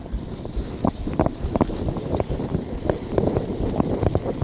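Wind rushing over the camera microphone as a cyclocross bike rides through fresh snow in a snowstorm, with irregular sharp clicks and knocks from the bike, about one or two a second.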